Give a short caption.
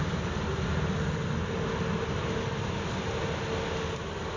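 Claas Lexion 600 Terra Trac combine harvester running steadily under load while cutting oilseed rape: a loud, even drone from the engine and threshing machinery, with hiss from the crop going through the header.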